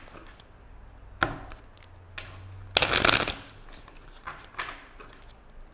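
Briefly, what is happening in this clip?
A deck of tarot cards being shuffled by hand.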